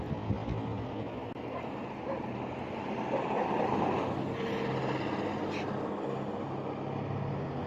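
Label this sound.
traffic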